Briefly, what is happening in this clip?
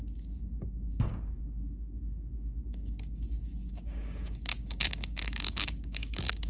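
Plastic wrapping on an L.O.L. Surprise doll ball being torn and crinkled by hand. It comes in two long stretches of crackling and rustling, with a couple of sharp plastic clicks before them.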